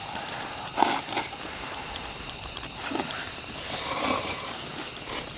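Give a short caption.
A person slurping ramyeon noodles and broth from a metal bowl.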